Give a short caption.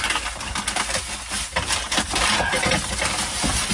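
Plastic bag rustling and crinkling as it is handled and pushed into a cabinet.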